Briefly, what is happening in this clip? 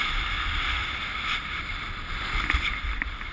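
Snow hissing and scraping under a rider sliding down a groomed slope, with wind rumbling on the microphone.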